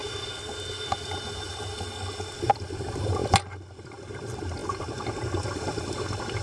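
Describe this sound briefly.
Underwater recording of a scuba diver's breathing through the regulator: several long bursts of exhaled bubbles gurgling, with quieter stretches between them.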